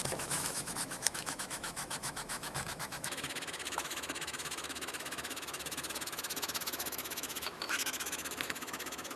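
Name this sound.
pencil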